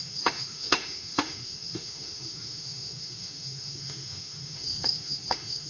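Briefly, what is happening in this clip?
Crickets chirping in a steady, fast-pulsing high trill.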